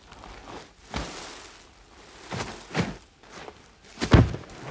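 Irregular heavy thuds and scuffing in sand as a lioness grapples a gemsbok on the ground, the antelope's hooves kicking. The loudest thud comes about four seconds in.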